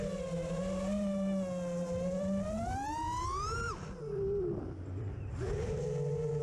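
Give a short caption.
FPV quadcopter's brushless motors and propellers whining.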